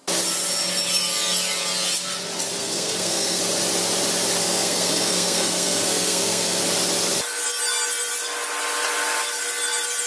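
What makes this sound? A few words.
table saw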